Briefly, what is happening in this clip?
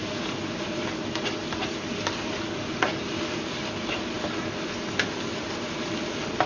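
Ground beef and onion sizzling steadily as they brown in a nonstick frying pan. A spatula stirs and scrapes through the meat, giving short clicks against the pan at irregular moments.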